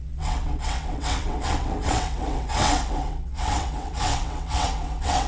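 A thin-kerf Japanese hand saw sawing the sides of box-joint fingers into a small board, cutting down to the knife line. Its even rasping strokes come about two to three a second and begin about half a second in.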